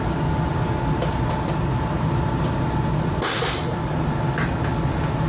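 Steady low rumble and hum inside a passenger train carriage moving slowly out of a station, with scattered light clicks and knocks and one louder clunk about three seconds in.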